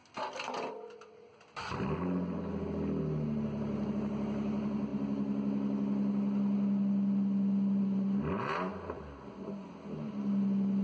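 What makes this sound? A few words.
car exhaust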